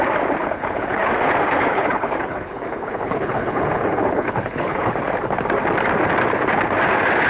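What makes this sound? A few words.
gunshot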